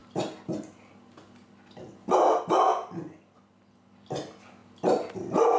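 A dog barking in short bursts, about seven barks in all, the loudest pair a little over two seconds in.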